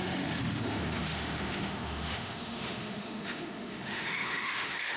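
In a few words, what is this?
motorcycle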